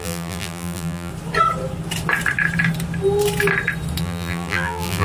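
Spring onions being sliced by hand with a small knife over a steel plate: a run of crisp clicks and snips, busiest in the middle, with a few short faint pitched calls among them and a low steady hum underneath.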